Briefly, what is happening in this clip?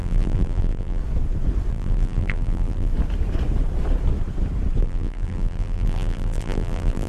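Strong wind buffeting the microphone at sea: a loud, steady rumbling rush, broken a few times by brief distant calls.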